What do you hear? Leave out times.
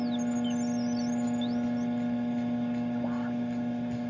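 Homebrew SolderSmoke-DCR direct-conversion receiver putting out a steady mains hum with a stack of overtones, with faint whistles sliding in pitch over it.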